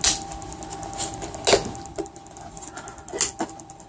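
Clicks and light knocks from the hard casing parts of a disassembled rugged power bank being handled and fitted together: three sharper clicks about a second and a half apart, with faint ticks between.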